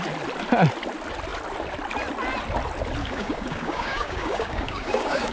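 Water sloshing and gurgling around a person moving through shallow water, over a steady low rumble.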